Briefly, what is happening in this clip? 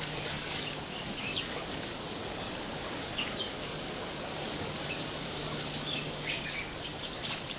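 Water splashing and trickling as mating crocodiles move in shallow water.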